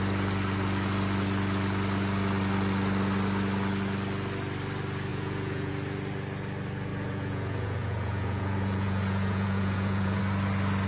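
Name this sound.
lawn mower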